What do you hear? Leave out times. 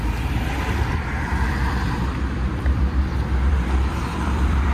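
Road traffic.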